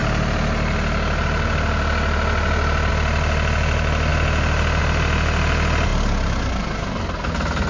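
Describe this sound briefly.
A New Holland 3600-2 tractor's diesel engine runs steadily while the tractor drives slowly along.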